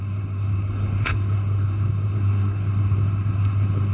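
A pause in the talk: a steady low hum under faint background noise, with one short sharp click about a second in.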